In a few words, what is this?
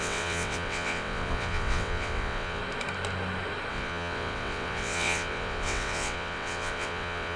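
CB radio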